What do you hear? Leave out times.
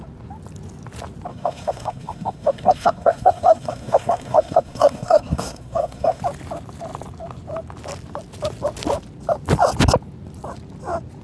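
Rabbit squeaking.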